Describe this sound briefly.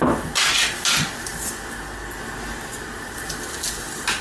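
Handling noise from skinning a rabbit on a metal draining board: scattered knocks and clicks as hands and the carcass bump against the metal.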